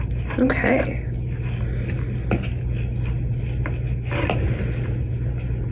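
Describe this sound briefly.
A spoon stirring thick, dough-like homemade slime in a glass bowl.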